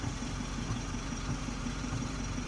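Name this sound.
backhoe loader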